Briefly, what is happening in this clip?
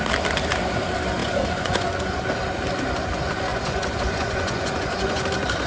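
Commercial centrifugal juicer's motor running steadily while pieces are pushed down its feed chute and ground, with small scattered clicks.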